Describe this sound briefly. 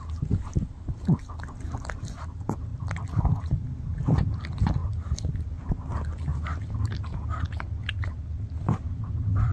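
Shih Tzu chewing on a bully stick: irregular crunching and clicking bites of its teeth on the dried chew, continuing throughout.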